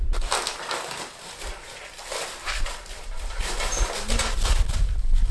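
Irregular rustling and scraping of materials being handled, starting about half a second in, with a low rumble underneath in the second half.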